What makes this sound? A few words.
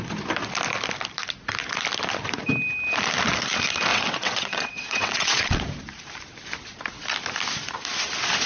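snack bag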